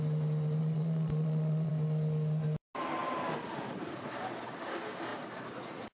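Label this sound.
race car engine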